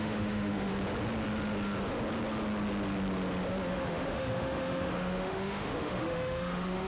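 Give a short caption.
Rally car engine heard from inside the stripped, roll-caged cabin, running hard and loud. Its pitch climbs and drops again and again as the driver accelerates, shifts gear and lifts off for corners.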